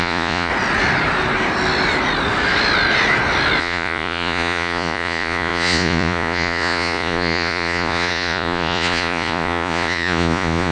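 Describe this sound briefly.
Crows cawing repeatedly over the steady running noise of a train passing beyond the bushes, with a few brief louder knocks along the way.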